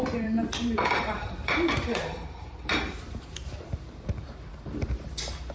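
Dinner plates and cutlery clinking and knocking, a scatter of separate clinks, with brief voices in the background.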